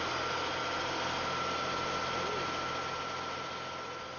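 An engine running steadily with a thin steady whine over a low hum, easing off near the end.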